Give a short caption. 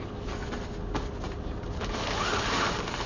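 Fabric carry bag rustling as a folded camping director chair is slid out of it.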